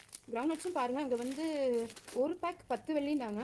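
A woman's voice talking, with a thin plastic bag crinkling as it is twisted and tied shut by hand.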